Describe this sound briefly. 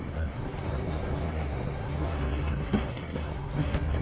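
Inside a moving PKP type 120A passenger coach: the steady low rumble of the running gear on the track, with a few sharp knocks as the wheels cross rail joints.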